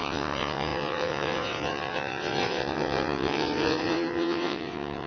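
Several racing kart engines running at high revs and overlapping, their pitches rising as the karts accelerate. The level drops a little about four and a half seconds in.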